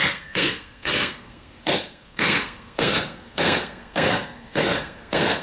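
Hammer striking a steel setting rod again and again, driving the wedge down inside a concrete floor anchor to set it. About a dozen sharp, ringing metal blows come at a steady pace of a little under two per second.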